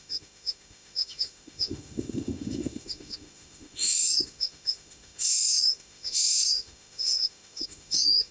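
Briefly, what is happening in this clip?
Common myna nestlings begging: repeated short, harsh, high calls with runs of fast high chirps between them.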